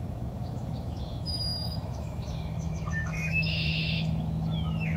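Wild birds calling and singing: a scatter of short chirps, trills and whistles, with a low steady hum joining about halfway through.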